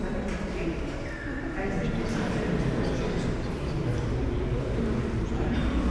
place revisited after 10 years, in order to change an amount of collected coins. Among others, kids come here to change their savings, also homeless people, bottle collectors etc.
(Sony PCM D50, Primo EM 172)